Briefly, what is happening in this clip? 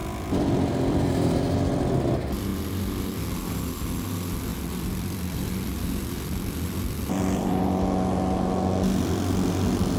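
Construction machinery running: engines drone steadily while a rig-mounted dowel drill bores holes into the edge of the existing concrete slab, with a harsh hiss in some stretches.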